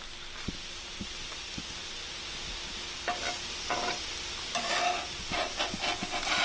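Striped bass fillets sizzling steadily as they fry in a hot pan, with scattered light clicks that come more often in the second half.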